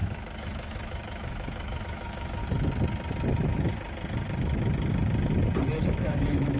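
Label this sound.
jeep engine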